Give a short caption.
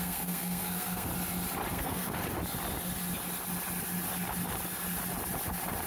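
Boat motor running steadily under way, a constant low hum, with wind rumbling on the microphone.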